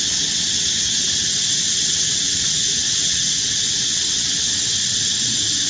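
Steady, high-pitched chorus of insects droning without a break, with a faint low hum beneath; it starts just after a brief dropout at the very beginning.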